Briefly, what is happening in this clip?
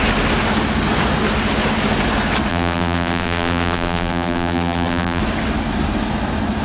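Steady low engine drone from vessels passing on the canal, with wind rushing over the microphone.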